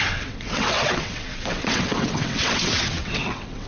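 Rustling and rasping of a bag and soft fabric body-armour vests being pulled out and handled, a run of short, irregular, zip-like strokes.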